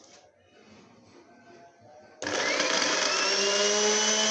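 Small electric chopper (mixie) starts about two seconds in and runs steadily, its motor whine rising slightly in pitch as it comes up to speed while grinding bread crusts into crumbs.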